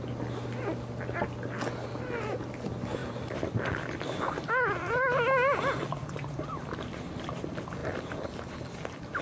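A newborn Boxer puppy gives a run of about four short, wavering squeaks about halfway through while its mother licks it. Otherwise soft licking and rustling on the cushion.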